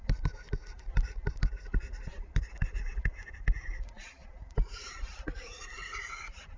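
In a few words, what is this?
stylus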